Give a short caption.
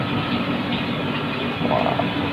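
Steady low background hum of the room.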